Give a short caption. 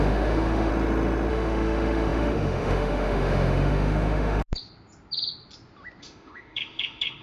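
A heavy engine running steadily with a dull rumble.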